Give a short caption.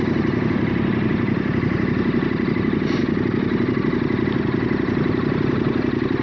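KTM 1290 Super Adventure S V-twin engine running at low revs with a steady pulsing beat as the motorcycle rolls slowly to a halt and ticks over.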